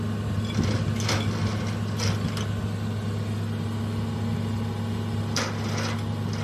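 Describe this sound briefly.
Excavator engine idling steadily, with scattered sharp metallic clinks and clanks of a steel lifting chain being hooked onto a blade frame.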